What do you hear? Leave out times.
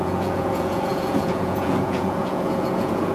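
Fishing boat's engine running steadily underway, heard from inside the wheelhouse as a low, even drone with a few short light knocks.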